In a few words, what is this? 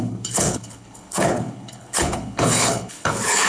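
kitchen knife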